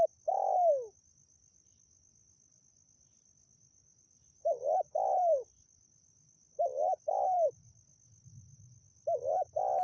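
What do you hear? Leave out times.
Spotted dove (tekukur) calling.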